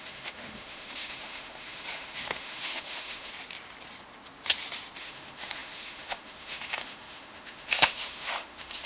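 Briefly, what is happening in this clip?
Small printed paper cards handled close to the microphone: rustling, flicking and shuffling, with irregular light clicks and taps.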